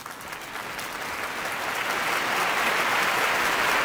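Recorded applause effect fading in, growing steadily louder.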